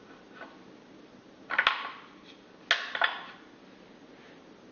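Wooden puzzle pieces knocking and clattering against a wooden shape-sorter box, a few light knocks followed by two louder bursts of sharp knocks about one and a half and two and a half seconds in.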